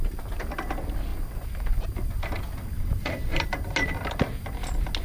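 Irregular soft knocks and thumps of hands, knees and bare feet on a sailboat's textured anti-skid deck as a person crawls along it, with one sharper knock about four seconds in, over a low rumble.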